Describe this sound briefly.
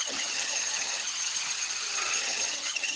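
Handheld power tool running almost without pause against a stainless steel sheet panel, with a steady high whine over rough metal noise.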